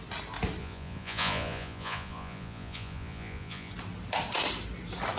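Scattered light clicks and knocks from a Lionel O gauge model train over a faint steady hum, with two sharper clicks close together about four and a half seconds in.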